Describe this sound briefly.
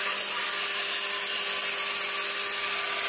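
Band saw running steadily, its blade ripping through a wooden cricket bat blank, over a constant low motor hum.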